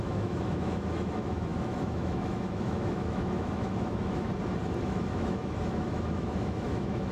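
Steady road and tyre noise of a car cruising at highway speed, heard from inside the cabin.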